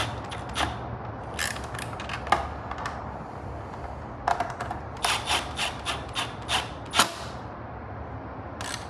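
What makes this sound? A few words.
wrench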